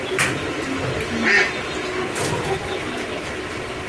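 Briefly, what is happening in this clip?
A few short animal calls.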